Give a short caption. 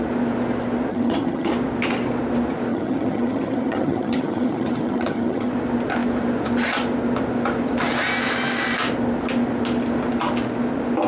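Cordless drill-driver spinning out small laptop screws in three short runs.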